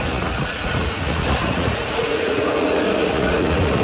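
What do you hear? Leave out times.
Gondola lift machinery running: a steady mechanical hum over a rolling rattle.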